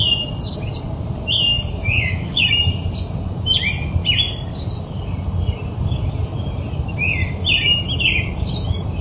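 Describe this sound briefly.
Birds chirping.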